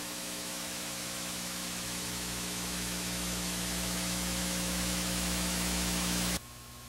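Steady hiss with an electrical hum on the recording, slowly growing louder, then dropping off abruptly about six seconds in.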